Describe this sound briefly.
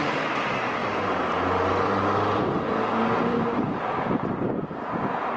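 Chevrolet Captiva engine through a custom stainless-steel sport exhaust, idling with a few short throttle blips.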